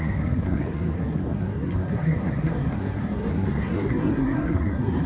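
Jet ski running under way: a steady engine drone mixed with the rush of water and wind.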